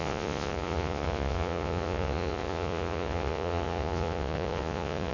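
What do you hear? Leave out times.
Street-sweeper truck working, its engine and suction running with the rotating gutter brushes scrubbing the road: a loud, steady rushing noise with a low hum beneath.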